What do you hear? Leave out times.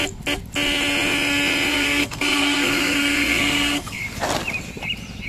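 Battery-powered eel electroshocker buzzing with a steady pitched hum. It is keyed in about eight quick pulses.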